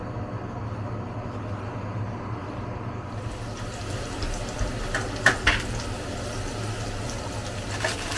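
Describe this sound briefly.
Food sizzling in a hot frying pan.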